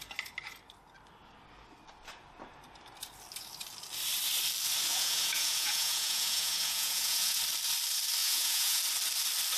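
Salmon fillets sizzling as they go onto the hot flat plate of a Weber Baby Q gas barbecue, preheated and turned down to medium. A few light clicks come first, then a steady sizzle starts about four seconds in and holds.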